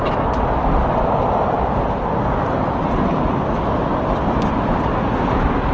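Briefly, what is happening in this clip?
Steady road traffic noise from cars on a city street, heard continuously.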